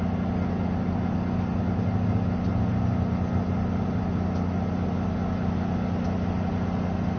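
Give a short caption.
MARC commuter train standing at the station, its diesel engine humming steadily.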